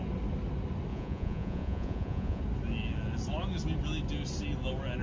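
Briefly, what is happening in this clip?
Steady low drone of a semi-truck's engine and tyres heard inside the cab while driving, with a man talking over it throughout.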